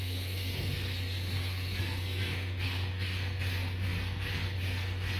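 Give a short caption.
Steam hissing from the C11 325 steam locomotive, starting suddenly and loud.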